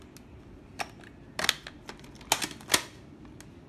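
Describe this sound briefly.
Nerf Rival Knockout foam-ball blaster being primed and fired again and again.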